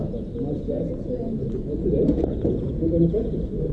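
Indistinct voices of people talking, with a pigeon cooing over them.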